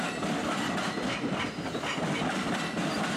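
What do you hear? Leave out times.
NJ Transit Multilevel double-deck coaches rolling past, the wheels clattering over rail joints with a steady rumble and brief high squeals here and there.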